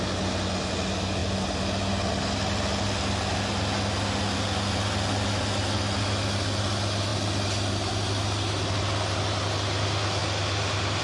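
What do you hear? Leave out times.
Diesel engine of a John Deere 670G motor grader running steadily as it grades dirt, a low drone.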